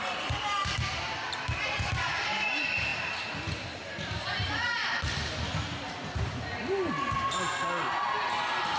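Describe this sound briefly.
Volleyball rally on an indoor court: repeated sharp smacks of the ball being served, passed and hit, with players calling out and shouting to each other between contacts.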